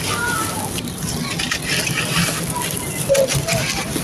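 Dry sand-cement blocks crushed and crumbled by hand: a steady gritty crunching and trickle of falling grains, with a few crisp cracks about one and a half seconds in and again near three seconds in.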